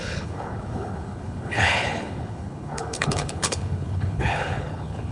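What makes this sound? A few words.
breathing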